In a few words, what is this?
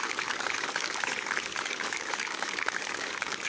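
applause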